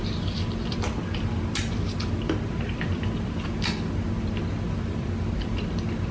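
Kiwi fruit being peeled by hand and eaten close to the microphone: a few scattered small, sharp clicks from fingers on the fruit and from the mouth. A steady low room hum runs underneath.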